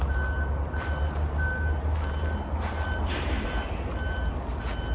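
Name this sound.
backup alarm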